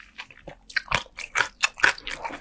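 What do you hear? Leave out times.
Close-miked chewing of raw gizzard shad eaten bone-in.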